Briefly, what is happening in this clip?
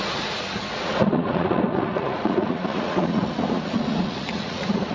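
Heavy rain pounding on a car's roof and windshield, heard from inside the car, with a low steady hum from the car underneath at times.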